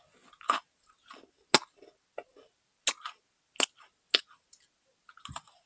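A person biting and chewing crisp biscuits: about six sharp crunches with softer chewing between them.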